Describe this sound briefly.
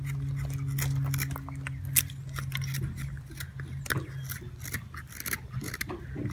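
Carving knife slicing shavings from a wooden spoon blank.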